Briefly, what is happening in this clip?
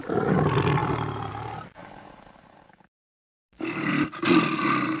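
Big cat roaring.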